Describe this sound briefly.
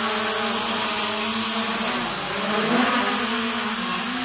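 Hubsan X4 H502E mini quadcopter's motors and propellers whining steadily in flight. The pitch dips and rises briefly every so often as it adjusts its thrust.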